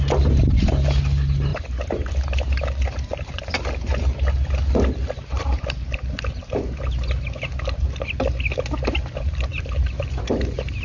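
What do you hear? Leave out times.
Puppies and adult dogs eating soupy food from a small bucket: wet lapping, slurping and chewing with many small clicks, over a low steady rumble.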